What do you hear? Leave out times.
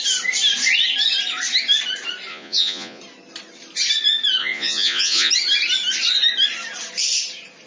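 Cockatiels in an aviary chirping and squawking, many short high calls overlapping.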